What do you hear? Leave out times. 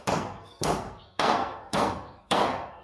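Hammer driving nails into wooden wall boards.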